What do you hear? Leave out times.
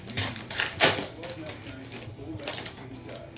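Sports trading cards being handled and sorted by hand: irregular sharp clicks and taps as cards are flicked and set down on a stack, over a steady low hum.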